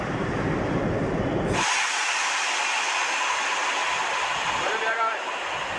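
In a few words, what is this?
air brake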